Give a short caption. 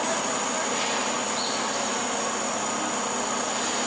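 Tractor-trailer semi truck manoeuvring slowly at close range, its diesel engine running with a steady low hum.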